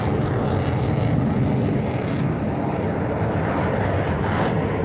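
Steady rumble of military jets flying overhead.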